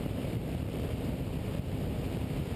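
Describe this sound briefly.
Carbureted Honda Varadero 1000's V-twin engine running at a steady cruise, its pitch drifting gently up and down, under heavy wind rush on the on-board microphone.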